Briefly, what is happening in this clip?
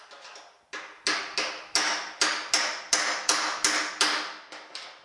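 A hammer tapping a tapered length of rebar used as a drift to push a crease dent out of a sandblasted steel truck running board.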